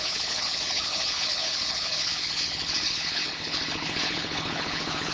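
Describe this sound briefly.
Homemade circular saw bench driven by a single-cylinder stationary diesel engine.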